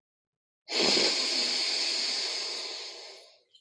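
A man's slow, audible inhalation through the left nostril with the right one held closed, as part of alternate nostril breathing (nadi shodhana). It is a breathy hiss that starts about a second in and fades away over nearly three seconds.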